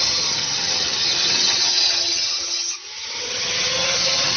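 Electric angle grinder running with its disc against a steel motorcycle exhaust pipe, giving a loud hissing grind over the motor's whine. The whine sags in pitch as the disc bites, then rises back about two and a half seconds in when the load eases.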